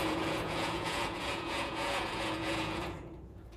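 Switch-N-Go hydraulic hoist on a Hino 195 truck running under load, a steady mechanical whirring with a fast flutter, that stops about three seconds in; a single sharp click follows a little later.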